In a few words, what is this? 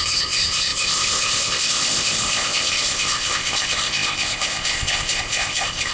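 whisk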